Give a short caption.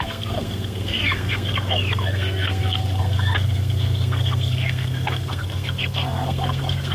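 A flock of chickens clucking and calling, with many short calls overlapping throughout, over a steady low hum.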